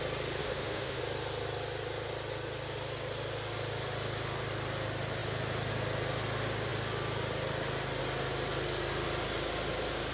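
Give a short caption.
2012 John Deere Z916B zero-turn mower's engine idling steadily.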